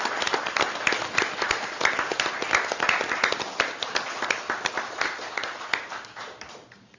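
Applause from a small group, many hands clapping together, dying away near the end.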